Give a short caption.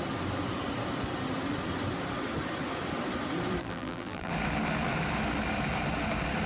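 Steady engine drone and rushing airflow heard from inside an aircraft in flight.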